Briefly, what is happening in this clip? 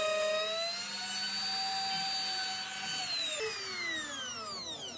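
Compact trim router switched on, spinning up into a high steady whine.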